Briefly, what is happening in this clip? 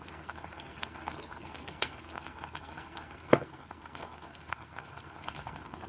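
A pot of food boiling on the stove, bubbling steadily, with a few sharp clinks and knocks scattered through.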